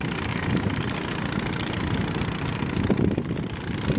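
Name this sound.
outboard motor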